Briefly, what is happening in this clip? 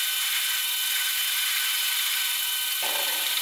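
Milling machine spindle running with a steady whine as a pilot drill bit cuts down into a cast iron part, drilling the tap hole for a HeliCoil thread repair.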